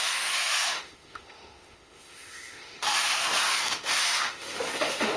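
Domestic knitting machine carriage pushed across the needle bed, knitting rows: a rasping slide of about a second, then after a pause a second, longer pass of about two seconds.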